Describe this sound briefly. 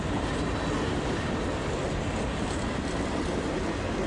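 Freight train of covered hoppers and boxcars rolling past: a loud, steady rumble of steel wheels on rail with a running clickety-clack from the wheels.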